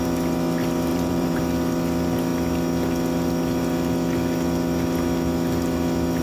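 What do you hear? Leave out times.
Sun Joe SPX3000 electric pressure washer running steadily with a constant hum, driving a sewer jetter hose that is clearing a clogged kitchen drain line. Dirty water gushes out of the drain pipe into a plastic tub.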